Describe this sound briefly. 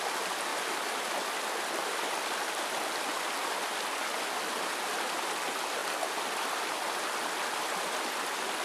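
Shallow rocky stream rushing over and between boulders: a steady, even rush of water with no break or change.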